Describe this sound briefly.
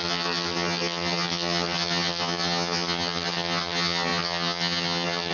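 Heritage steam locomotive hauling a train of coaches past.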